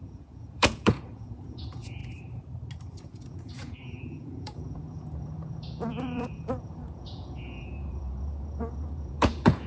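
A longbow shot twice: each time the string snaps on release and the arrow strikes the target about a quarter second later, as two sharp clicks. Birds chirp repeatedly and an insect trills steadily in the background.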